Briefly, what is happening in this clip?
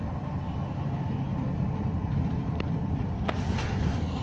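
Moving city bus heard from inside: a low engine and drivetrain hum with road noise and a few sharp rattles.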